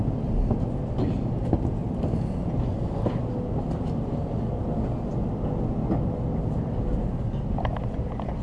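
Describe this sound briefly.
Steady low rumble inside a Shinkansen carriage as the train moves slowly alongside a station platform.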